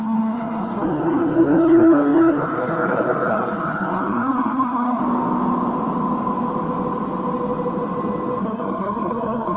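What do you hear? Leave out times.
Eerie atmospheric soundtrack.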